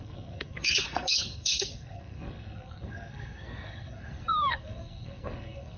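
Three short, loud splashes of water in a plastic basin about a second in, as a baby monkey is bathed by hand. Near the middle comes one short squeak that falls in pitch.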